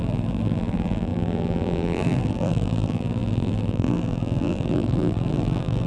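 KTM 250 enduro motorcycle engine running under way off-road, its revs rising and falling a little as the bike is ridden over rough dirt track.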